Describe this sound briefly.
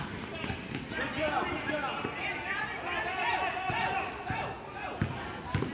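A basketball being dribbled and bouncing on a gym floor, with short knocks scattered through, under the overlapping voices of players and spectators in the hall.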